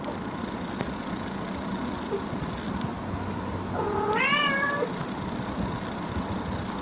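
A single animal call about halfway through, about a second long, rising then falling in pitch, over a steady low background hiss.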